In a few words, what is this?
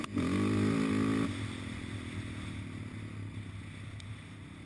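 quad bike engine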